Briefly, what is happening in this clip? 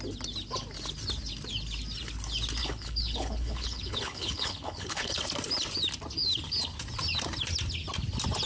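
Chickens clucking, with many short high falling peeps throughout, over small clicks and chewing from puppies eating out of a metal basin.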